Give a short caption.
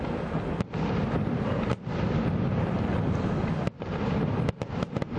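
Aerial fireworks display: a dense, continuous barrage of shell bursts and rumbling booms running into one another. The sound briefly cuts out several times.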